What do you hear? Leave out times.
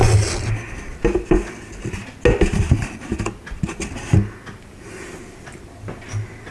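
Fingertips and nails tapping and scratching on a paper plate held close to a microphone.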